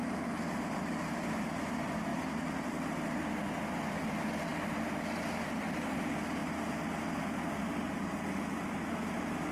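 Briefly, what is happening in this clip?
Heavy truck and crane diesel engines running under load in a steady, unchanging drone as a heavy-haul tractor tows a 500,000-pound crane up a steep hill.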